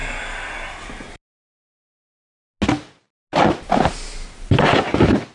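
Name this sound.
sigh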